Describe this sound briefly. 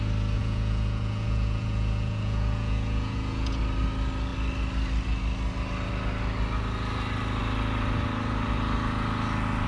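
Engine idling steadily.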